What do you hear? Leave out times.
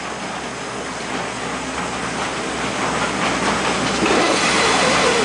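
Steady hiss of compressed air driving a homemade smoke tester (a glow plug boiling baby oil) that pushes smoke into the carburetor to find vacuum leaks.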